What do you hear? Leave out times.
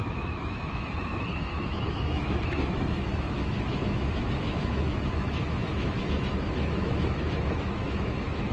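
Senboku Rapid Railway 5000 series electric train running, heard from inside the front cab: a steady rumble with wheels clicking over rail joints.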